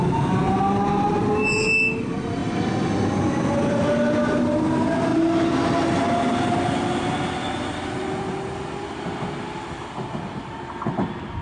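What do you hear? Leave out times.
DB Class 425 electric multiple unit passing close by, its traction drive whining in several rising tones over the rumble of wheels on rail.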